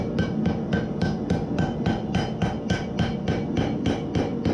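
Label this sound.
hammer on anvil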